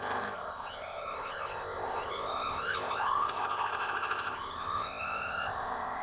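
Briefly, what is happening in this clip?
Several fire and emergency vehicle sirens sounding at once. A long siren tone slides slowly down in pitch throughout, like a mechanical siren coasting down.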